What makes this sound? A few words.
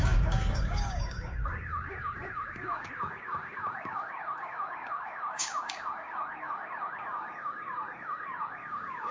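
car alarm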